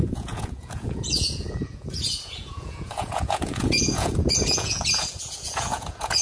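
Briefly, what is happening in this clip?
Hands handling plastic bottle planters and potting soil while setting a petunia seedling: irregular crackling and rustling of thin plastic, with a low rumble underneath.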